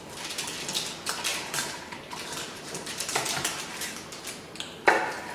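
Kitchen knife cutting through a slab of baked muesli bar (oats, almonds and dried fruit) on baking paper over a wooden chopping board: a run of crunching, scraping strokes, with a sharper knock about four and a half seconds in.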